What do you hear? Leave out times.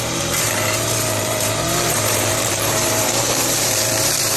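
A power string trimmer cutting through dense weeds and ground cover, its motor whine wavering up and down as it bites into the growth.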